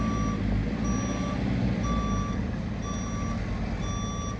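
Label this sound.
reversing alarm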